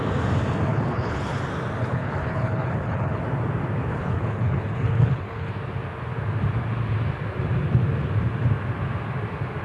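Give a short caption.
Jet airliner engines making a loud, steady rumble, with faint engine tones drifting slightly in pitch above it.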